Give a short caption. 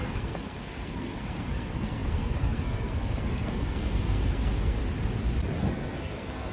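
Steady heavy rain.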